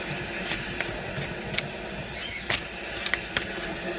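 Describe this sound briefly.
A deck of oracle cards being shuffled by hand.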